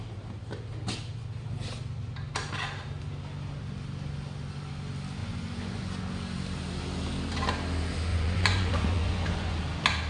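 Workshop sounds: a steady low machine hum with about eight scattered sharp metallic clinks and knocks, the loudest coming in the last few seconds.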